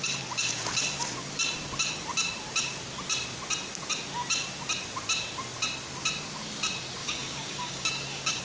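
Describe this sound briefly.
Prairie dog barking.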